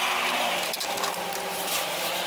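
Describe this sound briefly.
Wires and small plastic connectors being handled and fastened by hand: a run of light clicks, ticks and rustles of plastic and wire, scattered irregularly.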